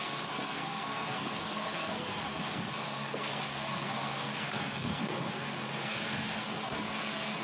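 Steady noisy outdoor background with a low hum of distant machinery running underneath, broken by a few short sharp knocks in the second half.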